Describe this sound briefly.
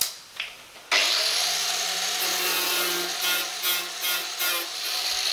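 A few light knocks and clicks of handling.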